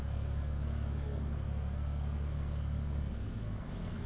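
Bus engine and road noise heard from inside the cabin while driving: a steady low engine drone under a rushing hiss. The engine note shifts about three seconds in.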